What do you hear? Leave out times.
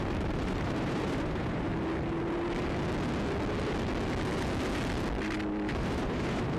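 Motorcycle engine running at speed, buried in heavy wind noise on the helmet-mounted microphone.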